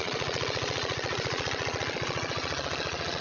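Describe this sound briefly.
Small single-cylinder diesel engine of a generator set running steadily, with a rapid, even beat.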